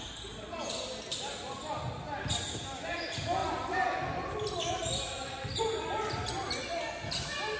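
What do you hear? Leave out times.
Basketball bouncing on a hardwood gym floor amid players' and spectators' voices, echoing in a large hall.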